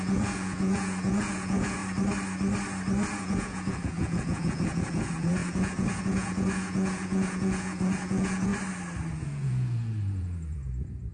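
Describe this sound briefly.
Twin-turbo 13B rotary engine of a 1993 Mazda RX-7 running just after startup.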